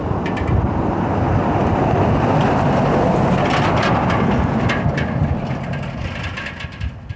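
Pickup truck driving past on the road, its tyre and engine noise swelling to a peak about two and a half to three and a half seconds in and then fading away, with a few short clicks along the way.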